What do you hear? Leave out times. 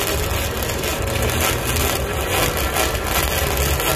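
Flux-core wire-feed welder arc crackling and spitting as a bead is laid on a steel tube frame.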